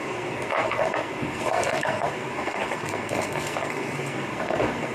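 Small plastic clicks, taps and light rustling as GoPro mounting accessories are handled over their hard case. The clearest click comes just under a second in, and the others are scattered after it.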